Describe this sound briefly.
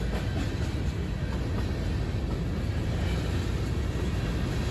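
Covered hopper cars of a freight train rolling past at close range: a loud, steady rumble of steel wheels on the rails, with faint high tones above it.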